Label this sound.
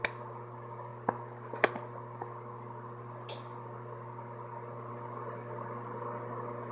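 hum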